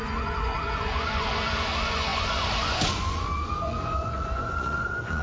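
Ambulance siren running in a fast yelp that switches, about three seconds in, to a slow wail rising in pitch, over a steady low rumble of vehicle noise.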